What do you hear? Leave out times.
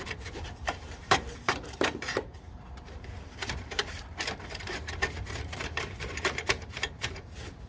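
Hand tools and metal parts of an air-conditioning unit being worked on: irregular clicks, knocks and scrapes, over a low steady hum.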